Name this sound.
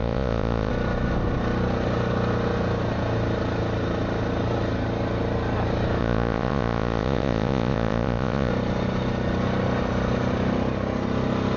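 ATV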